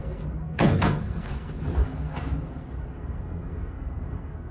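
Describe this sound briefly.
Schindler 300A elevator's sliding car doors moving.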